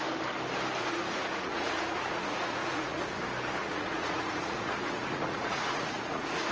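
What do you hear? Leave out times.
Small boat's engine running steadily under way, with the rush of water along the hull.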